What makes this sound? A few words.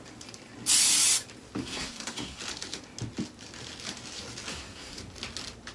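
hairspray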